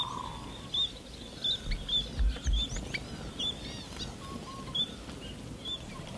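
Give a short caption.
Flock of finches, mostly Gouldian finches, calling: many short, high chirps scattered throughout.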